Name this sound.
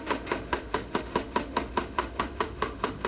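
hydraulic breaker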